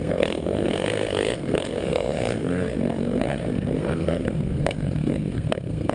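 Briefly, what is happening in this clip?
Dirt bike engine under way on a rough dirt trail, its revs rising and falling over and over with the throttle. Scattered knocks and clatter come from the bike over the rough ground.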